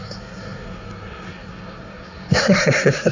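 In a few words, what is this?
dog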